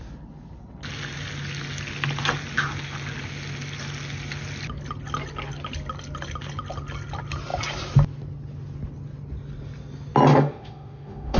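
Liquid pouring and splashing: red wine poured into a stemmed wine glass. Near the end come two loud short knocks of tableware.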